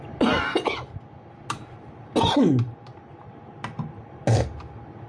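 A man coughing three times, about two seconds apart; a lingering cough that keeps coming back.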